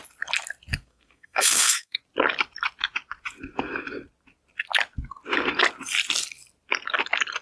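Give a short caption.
Close-miked biting and chewing of a whole steamed Korean zucchini: moist clicks and crunches in bursts with short pauses.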